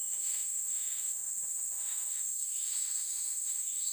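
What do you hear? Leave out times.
Insects buzzing in a steady, unbroken high-pitched drone, the constant chorus of a tropical forest.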